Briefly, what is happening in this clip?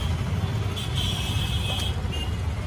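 Steady street traffic: road vehicles running as a constant low rumble, with a few sharp clicks and brief high tones over it.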